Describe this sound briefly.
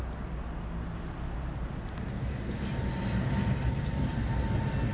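Road traffic passing: a diesel bus and cars running.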